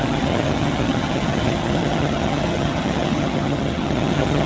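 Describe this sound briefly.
Flood-swollen river rushing through rapids.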